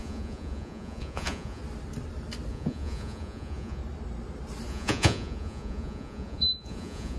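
Commercial microwave door and a plastic bento tray being handled, a series of clicks and knocks with the door shutting in a sharp clack about five seconds in. A short high beep from the microwave's keypad follows about a second and a half later as the oven is started. Underneath runs a steady low hum from the ferry.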